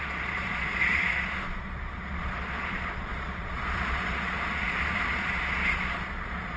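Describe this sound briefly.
Longboard wheels rolling on asphalt with wind buffeting the action camera's microphone.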